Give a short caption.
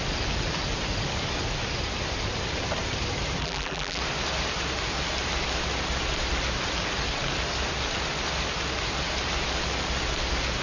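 Steady rain, an even hiss of falling rain with a low rumble underneath and no change in strength.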